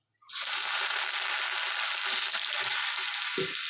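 Batter-coated cauliflower florets deep-frying in hot oil in a kadai: a dense sizzle starts suddenly about half a second in as they go into the oil, then eases slightly. Two low knocks come near the end.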